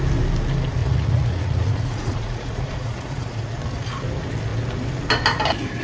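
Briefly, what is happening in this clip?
Crabs and shrimp simmering in sauce in a stainless wok: a steady bubbling and sizzling over a low hum.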